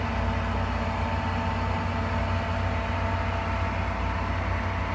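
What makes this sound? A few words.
electric motor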